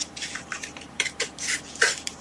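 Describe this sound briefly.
Clear plastic clamshell packaging handled in the hands.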